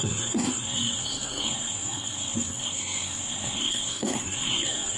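Crickets chirping steadily in the background. A steel spoon stirs dry flour in a steel bowl and clicks sharply against the bowl about half a second in and again about four seconds in.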